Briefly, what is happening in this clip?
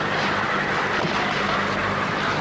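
Old camcorder soundtrack of outdoor sparring: a steady low hum under the background noise, two short sounds.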